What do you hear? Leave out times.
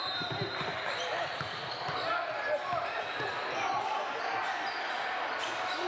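Live gym sound of a basketball game: a basketball bouncing on a hardwood court amid constant indistinct voices of players and spectators, echoing in a large hall.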